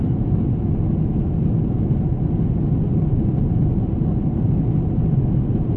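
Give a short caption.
Steady cabin noise of a Boeing 777-300ER in flight: a loud, even low roar of airflow and engines, with a faint steady hum on top.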